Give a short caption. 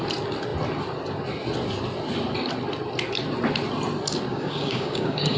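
Biscuits being crunched and chewed, with scattered small crisp clicks over steady background noise.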